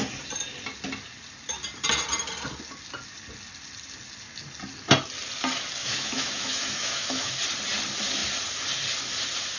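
A few light metal clinks and knocks of cookware, then a sharp knock about four and a half seconds in as the lid comes off. After that, bacon sizzles steadily as it fries in a large pan, stirred with a wooden spoon.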